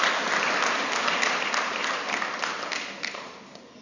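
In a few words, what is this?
applause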